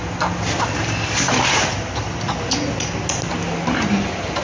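Baby macaque sucking on a milk bottle: quick rhythmic sucking clicks, about three a second, with a brief rustle about one and a half seconds in.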